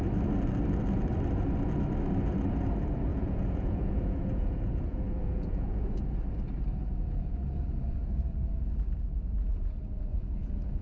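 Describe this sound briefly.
Jet airliner cabin noise during the landing roll: a loud, steady engine roar and rumble, with a whine slowly falling in pitch as the plane slows.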